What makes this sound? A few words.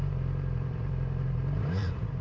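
motorcycle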